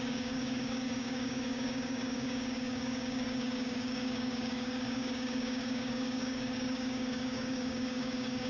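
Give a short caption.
DJI F450 quadcopter's brushless motors and propellers whining steadily in forward flight, heard up close from a camera mounted on the airframe.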